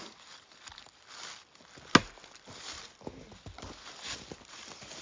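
Footsteps and rustling on frozen leaves and snow, with one sharp knock about two seconds in.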